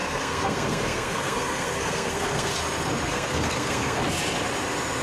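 Automated side-loader garbage truck working its hydraulic arm to grab and lift a wheeled trash cart over the hopper, diesel engine running. A thin, steady high whine runs under a dense mechanical noise, with a couple of light knocks.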